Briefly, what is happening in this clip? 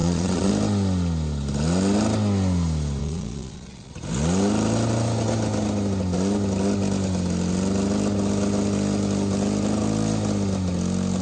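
Honda Civic four-cylinder engine running on ether sprayed into its intake, throttle strapped wide open and tire foam in the crankcase in place of oil.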